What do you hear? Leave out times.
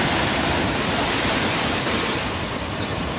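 Steady wash of ocean surf with wind on the microphone, with a few faint scattered clicks.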